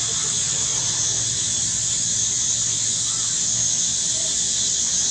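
Steady high-pitched drone of an insect chorus. A couple of faint, short squeaks from a baby monkey come in the middle.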